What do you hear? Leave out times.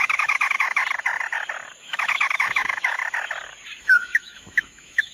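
Red-legged crake ('chim mắt đỏ') calling.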